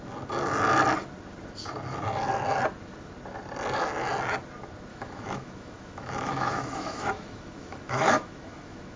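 A small file scraping across the cut end of a coaxial cable's centre conductor in about six short, separate strokes, chamfering and deburring the end so it will fit into the connector.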